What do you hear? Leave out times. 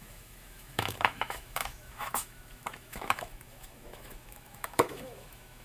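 Irregular sharp knocks and chops of a hatchet working on an old motorcycle tyre and wood, a dozen or so strikes at uneven intervals. Birds chirp faintly in the background.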